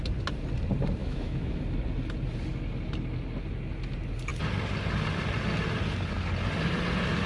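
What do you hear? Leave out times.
A vehicle's engine running and its tyres rolling slowly over a rough dirt track, heard from inside the cab, with a few faint knocks.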